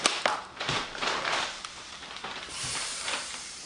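Rustling packing paper, then air hissing out of a squeezed green rubber squeeze toy for under a second, a fart-like noise. A burst of laughter comes at the very end.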